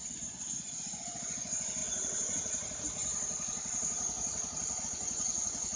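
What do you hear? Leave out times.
Wood-Mizer LT15 portable band sawmill cutting a pine log: its Kohler Pro-15 petrol engine running steadily under load, with a high hiss from the band blade in the wood.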